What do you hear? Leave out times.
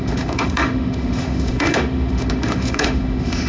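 Irregular scraping and clicking of a small hand tool picking crumbling, water-swollen particle board out from under the veneer of a cedar chest's base, over a steady low hum.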